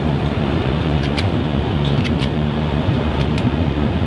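Steady low rumble of idling vehicles, with a few sharp clicks scattered through, several of them in close pairs.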